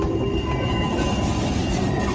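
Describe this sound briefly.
Loaded freight wagons, boxcars and grain hoppers, rolling past at close range: a steady rumble of steel wheels on the rails, with high wheel squeals coming and going.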